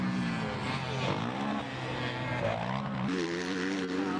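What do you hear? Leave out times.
Several racing motorcycle engines revving hard at once, their pitch rising and falling as the riders work the throttle.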